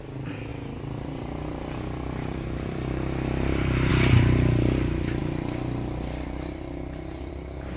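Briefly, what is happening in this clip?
A motor vehicle's engine passing by.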